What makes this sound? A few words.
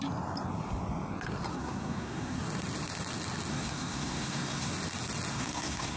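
frying food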